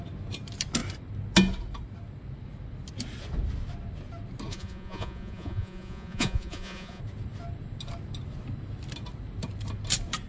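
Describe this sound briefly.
Scattered metallic clicks and clinks of pliers on a spring hose clip and coolant hose fittings at an alloy header tank.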